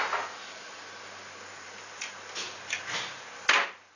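Wooden folding chair being handled and set upright: a short wooden scrape, a few light clicks, then one sharp knock about three-quarters of the way in, followed by a smaller one.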